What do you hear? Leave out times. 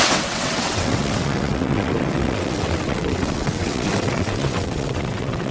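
Sea water rushing and breaking along the hull of a Swan 86 sailing yacht moving fast under sail, with wind buffeting the microphone.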